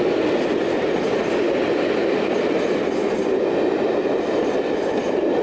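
Passenger coaches of a locomotive-hauled train passing close by at speed: a steady loud rumble and rush of wheels on the rails.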